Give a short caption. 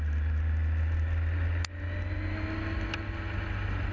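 Yamaha YZF-R6 inline-four engine running at speed, under strong wind noise on the microphone.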